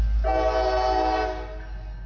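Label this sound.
train horn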